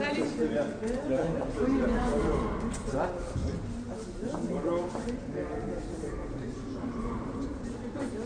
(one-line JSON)
{"title": "Ottignies-Louvain-la-Neuve, Belgique - Ottignies station", "date": "2016-03-05 08:05:00", "description": "The Ottignies station on a saturday morning. Scouts are going on hike to the sea. Bags are heavy and parents are saying good-bye.", "latitude": "50.67", "longitude": "4.57", "altitude": "69", "timezone": "Europe/Brussels"}